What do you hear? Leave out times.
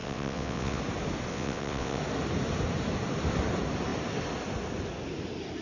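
Waves breaking and washing over a rocky shoreline, with wind buffeting the microphone.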